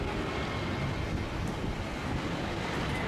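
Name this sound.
jet airliner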